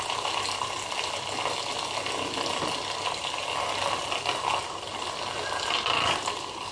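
Small handheld battery whisk running steadily in a cup of oil, mixing in musk to dissolve it, with a brief louder scrape about five and a half seconds in; it stops at the end.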